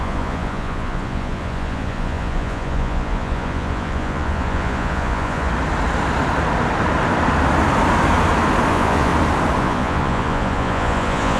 Shaftesbury Square
I learned that they call this junction the “Golden Mile” due to the amount of the surrounding working-class areas, connection to main streets, and the percentage of restaurants or pubs connected to it. Perhaps this is why it felt uneasy when I began the recordings in March and there was no one around because everyone was told to be home and this area would usually have a larger number of the population surrounding or walking about. Returning to this spot after all these months felt like almost nothing had happened, that we just skipped 6-months of lockdown and everyone returned to what they were doing before that. Traffic, people, restaurants, pubs, they were all there and functioning again. I could not tell in this particular moment that anything had happened to Belfast.
Northern Ireland, United Kingdom, August 2020